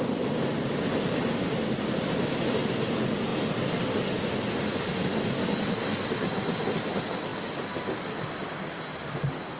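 Electric regional multiple-unit train rolling past close beneath and arriving into the station: a steady rumble of wheels on rail with a thin high whine above it, easing off a little in the last few seconds. A couple of short knocks near the end.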